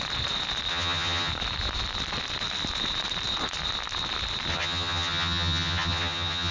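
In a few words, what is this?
burning vegetation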